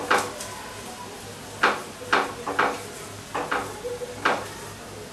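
A steel spoon scraping and clinking against a hot iron tawa in short strokes, about six over a few seconds, as it spreads oil across a thalipeeth.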